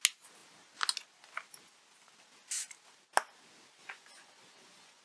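A few short, sharp clicks and taps from craft tools being handled: a sponge dauber and an ink pad picked up and set down on the table, with a brief rustle about two and a half seconds in. The loudest click comes about three seconds in.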